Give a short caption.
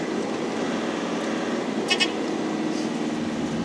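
Vehicle engine running under load, heard from inside the cabin while driving.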